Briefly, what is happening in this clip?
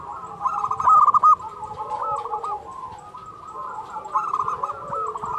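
Zebra dove (perkutut) singing.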